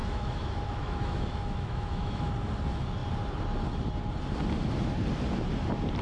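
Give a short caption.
Wind rushing over the microphone while riding a 3000 W electric bike, over a steady high whine from its electric motor.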